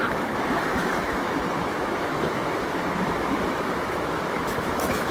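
Shallow river current flowing over a rocky bed, a steady wash of running water.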